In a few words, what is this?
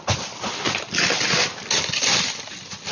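dry leaves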